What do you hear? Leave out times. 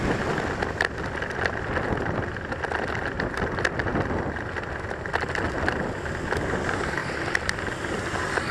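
Road traffic passing a moving bicycle, under a steady rush of wind on the microphone and frequent small clicks and rattles from the bike as it rolls over the bridge footway.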